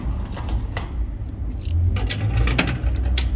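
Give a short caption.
Coins clinking and dropping in a coin pusher arcade machine, with many separate sharp clinks spread throughout over a low steady rumble.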